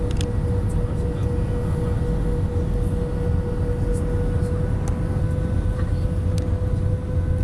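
Cabin noise inside an Airbus A320 on approach with flaps extended: a steady low rumble of engines and airflow, with a constant tone held over it.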